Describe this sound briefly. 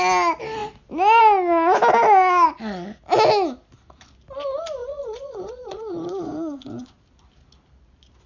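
A toddler girl babbling and laughing in high-pitched squeals.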